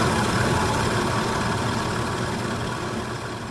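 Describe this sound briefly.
A car engine starting.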